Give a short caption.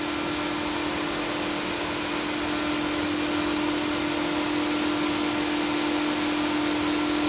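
Battenfeld BEX 1-90-30B pipe extrusion line running.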